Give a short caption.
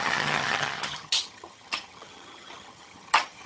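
Model train running on the layout track.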